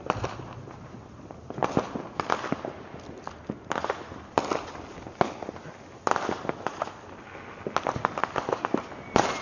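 Many fireworks and firecrackers going off at once: sharp bangs and rapid crackling pops in clusters every second or so, with a short whistle near the end.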